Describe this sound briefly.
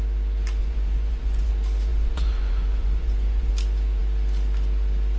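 Scattered light clicks from someone entering a calculation on a computer, about a dozen at uneven spacing, over a steady low hum.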